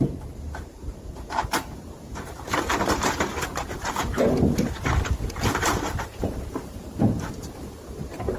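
Irregular rustling, scraping and clinking as a caught rabbit and its net are handled and the wire cage trap is worked, busiest in the middle few seconds.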